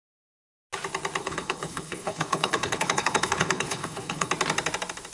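Textile machinery, a loom, clattering in a rapid, even rhythm over a steady hum. It starts suddenly about half a second in and fades away near the end.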